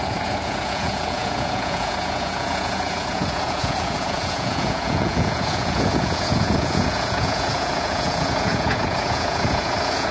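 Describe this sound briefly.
DT-75 crawler tractor's diesel engine running steadily as it pushes a dozer blade through tall weeds and soil.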